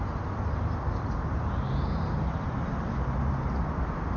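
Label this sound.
birds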